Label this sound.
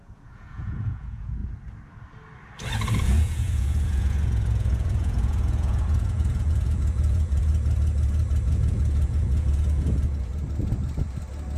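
motorcycle engine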